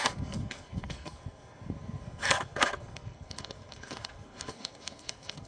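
Airsoft rifle firing: a loud short burst right at the start, another pair of sharp shots about two and a half seconds in, then fainter scattered shots and clicks.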